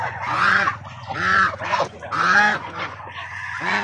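Domestic geese honking: four loud, harsh calls about a second apart, the last one weaker.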